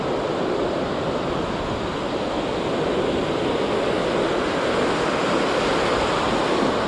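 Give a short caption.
Ocean surf breaking and washing close around in shallow water: a steady rush of foaming water that swells and eases with the waves.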